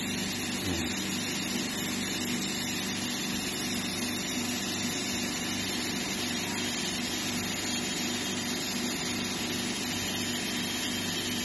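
Nakanishi NE236 brushless motor with EM25-5000 spindle running steadily at about 25,000 rpm: an even whir with a low hum and a continuous hiss.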